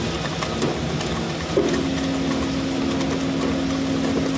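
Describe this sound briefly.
Wood shredder running steadily, its bladed rotor grinding wood blocks into chips with a constant mechanical noise.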